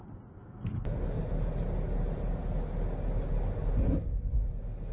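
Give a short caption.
Vehicle travelling at highway speed, heard from inside the cab: a steady drone of engine and tyre noise.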